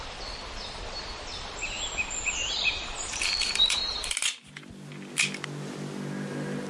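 Outdoor ambience with small birds chirping, followed by a quick cluster of sharp clicks. The sound then cuts out abruptly and gives way to a low steady hum, broken once by a single loud click.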